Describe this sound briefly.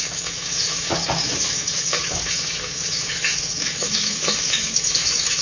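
Cooking oil heating in an aluminium pot on a gas burner, sizzling steadily with scattered small crackles and pops.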